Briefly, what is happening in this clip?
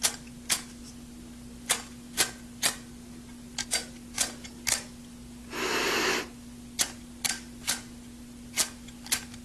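Zippo Classic Street Chrome windproof lighter's hinged lid flipped open and snapped shut again and again: a string of sharp metal clicks and clunks.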